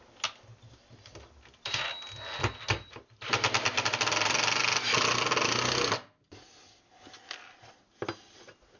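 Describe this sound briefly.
Cordless impact driver driving screws to fix a metal toilet-mounting bracket to a wooden floor. It gives a few short spurts.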